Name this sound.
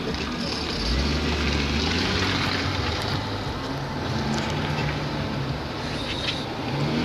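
car engine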